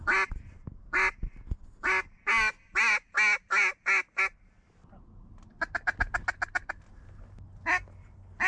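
Mallard duck call blown by a hunter: a string of loud hen quacks, a fast run of short chuckling notes about five and a half seconds in, then more quacks.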